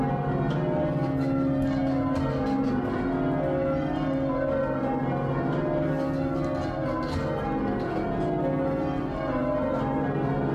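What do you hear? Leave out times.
Church bells being change-rung, striking one after another in quick, repeated falling runs. The tenor bell is struck by a newly fitted clapper that is still bedding in.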